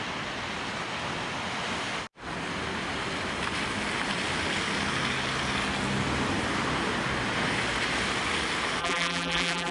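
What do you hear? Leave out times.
Traffic on a flooded street: a steady rush of tyres hissing through standing water.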